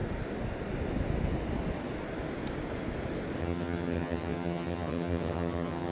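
Wind buffeting the microphone over the steady rush of surf breaking on a sandy beach, swelling a little about half a second in.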